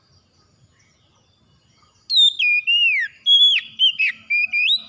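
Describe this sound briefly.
Oriental magpie-robin singing.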